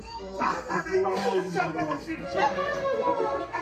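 Several people talking over one another, children's voices among them, as a group chatters during a party game.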